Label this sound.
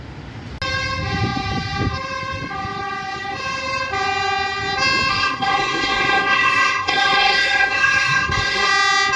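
siren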